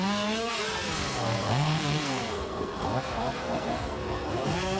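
A chainsaw engine revving and easing off over and over, its pitch sweeping up and down several times.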